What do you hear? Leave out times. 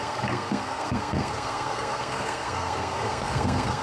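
Water running steadily from a tap, with scattered knocks and clinks.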